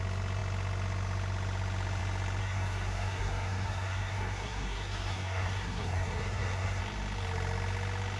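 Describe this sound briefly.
Takeuchi TB235-2 mini excavator's diesel engine running steadily under load, with a hydraulic whine that rises and falls in pitch as the bucket and boom work to pull the machine out of mud.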